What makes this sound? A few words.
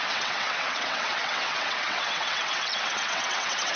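hiss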